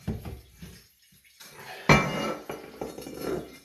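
Porcelain toilet tank lid clinking and scraping as it is handled and set down: a few light knocks in the first second, then a harder knock about two seconds in, followed by over a second of scraping.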